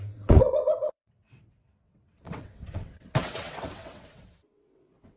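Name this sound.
breaking object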